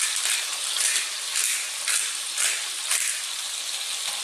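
Pepper mill grinding black pepper in quick twists, about two a second, over the steady sizzle of tuna steaks searing in olive oil. The grinding stops about three seconds in, leaving the sizzle alone.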